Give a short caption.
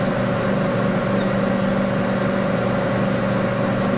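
Bridgeport milling machine running steadily at constant speed, its spindle motor giving a steady hum as it drills holes in a 3/4-inch square metal bar.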